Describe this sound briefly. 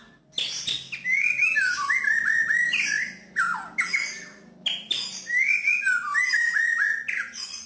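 White-rumped shama singing in the 'nembak' style, harsh and clear.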